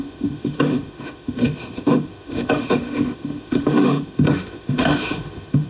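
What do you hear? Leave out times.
Kitchen knife cutting red potatoes into cubes on a wooden cutting board.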